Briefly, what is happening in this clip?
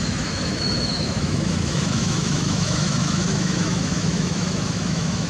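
A steady low rumble with a continuous hiss over it.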